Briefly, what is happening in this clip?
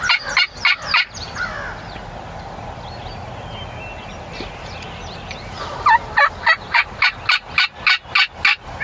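Wild turkeys calling.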